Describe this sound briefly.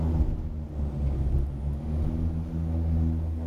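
Floatplane propeller engines droning steadily, heard from inside the cockpit on the approach over water.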